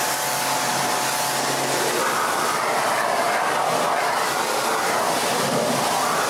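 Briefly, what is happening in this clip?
Kranzle K10/122TS electric pressure washer running, its 40-degree jet from a long lance spraying steadily onto concrete paving with an even hiss of water, over a steady low hum.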